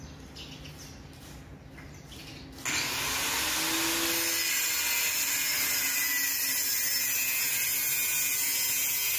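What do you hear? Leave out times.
A bench-mounted metal cut-off saw cuts through a stainless steel pipe.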